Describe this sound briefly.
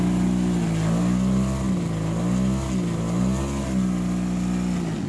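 3W 110CS twin-cylinder two-stroke petrol engine of a large RC aerobatic plane running on the ground, turning a 26x10 three-blade propeller.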